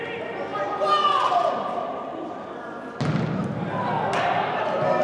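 Soccer ball kicked during play in a large indoor hall, with two sharp thumps about two and a half and four seconds in, over a hubbub of voices calling out.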